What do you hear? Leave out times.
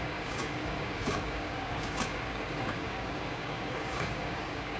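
Small kitchen knife chopping onion by hand on a plastic cutting board: irregular knocks of the blade against the board.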